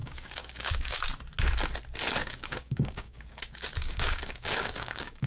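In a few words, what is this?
card pack wrapper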